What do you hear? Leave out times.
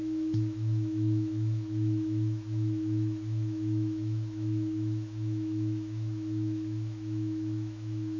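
Venus-tuned Tibetan bell ringing on in a long sustained tone, a low hum under a higher note.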